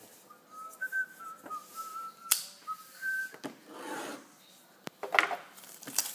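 A person whistling a short tune of a few brief notes, then rustling and light knocks as a box is handled.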